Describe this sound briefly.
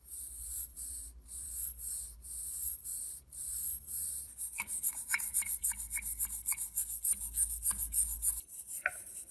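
Stiff wire brush scrubbing rust off a cast-iron meat grinder in quick back-and-forth strokes, a dry scratchy hiss with each stroke.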